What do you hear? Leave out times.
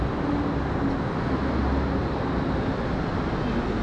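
City street traffic noise, with a vehicle's engine running close by.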